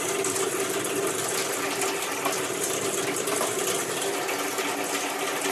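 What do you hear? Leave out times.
A steady mechanical hum, with scattered light clicks and clinks of galvanized square steel tubes being handled, slid and laid against each other on a workbench.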